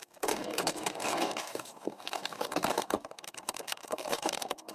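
OSB cabinet on casters rolled across a plywood floor, rattling and knocking in a rapid, irregular run of clicks that starts about half a second in.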